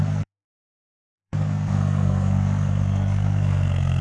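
Kubota compact diesel tractor engine running steadily under load as it pulls a rotary tiller through paddy mud. The sound cuts out completely for about a second near the start, then comes back unchanged.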